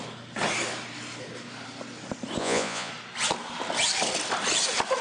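Small R/C monster truck driven hard on a concrete floor: its electric motor whines in surges as the throttle is worked, the tyres scrub, and several sharp knocks come as it hops and lands.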